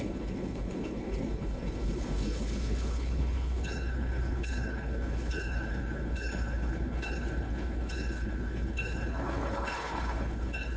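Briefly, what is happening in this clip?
GP7 diesel locomotive's horn sounding the grade-crossing pattern: two long blasts, one short, one long.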